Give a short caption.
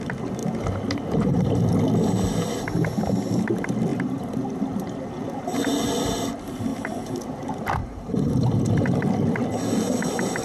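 Scuba diver breathing through a regulator.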